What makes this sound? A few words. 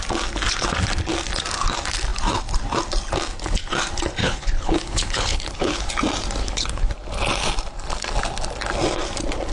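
ice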